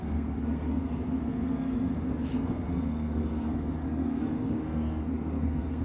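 Interior running noise of a Gyeonggang Line electric commuter train car travelling between stations: a steady low rumble of wheels on rail with a constant low hum.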